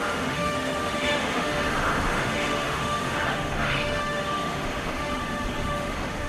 Braunschweig Hauptbahnhof, Bahnsteig, rec 2004
Brunswick, Germany